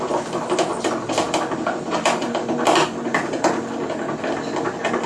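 Irregular light clicks and taps of a screw and plastic mount being handled on a plastic kayak hull, with one sharper knock about two and a half seconds in, over a low steady hum.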